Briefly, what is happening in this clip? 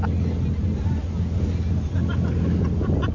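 Steady low drone of a motorboat's engine, heard from on board.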